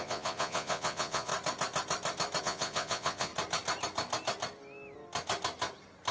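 Hydraulic breaker on a Komatsu excavator hammering rock: a fast, even rattle of blows at about eight a second, stopping briefly twice, about four and a half and five and a half seconds in.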